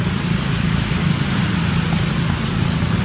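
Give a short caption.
Steady outdoor background noise: an even low rumble with a hiss above it, unchanging throughout, with no distinct event standing out.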